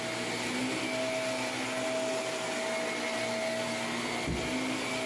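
Upright vacuum cleaner running steadily on carpet, a constant whine over a rushing hum as it picks up soil. A brief low bump about four and a half seconds in.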